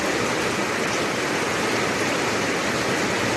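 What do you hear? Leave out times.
Heavy rain falling steadily, an even loud rush of water.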